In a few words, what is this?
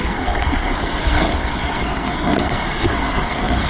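whitewater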